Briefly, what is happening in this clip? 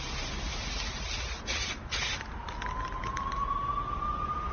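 Aerosol spray paint can hissing in long bursts broken by short pauses, as paint is sprayed onto a brick wall.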